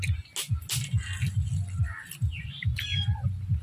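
Eating by hand from a steel plate: fingers picking at fried fish, with soft low rustling and two sharp clicks, just over half a second and about a second in. About three seconds in, a bird gives a brief rapid chirp.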